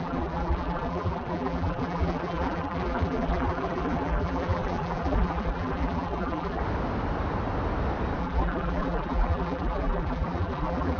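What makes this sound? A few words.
road traffic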